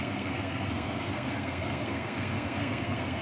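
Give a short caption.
Kitchen cooker hood extractor fan running steadily: an even whooshing with a low hum underneath.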